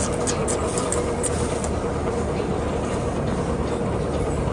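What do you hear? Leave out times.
Steady low rumble of a running vehicle.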